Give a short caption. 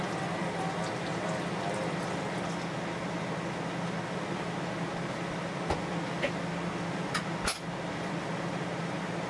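A steady mechanical hum from a running motor.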